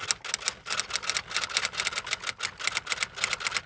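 Typewriter keys clacking in a rapid, even run of keystrokes, about six a second.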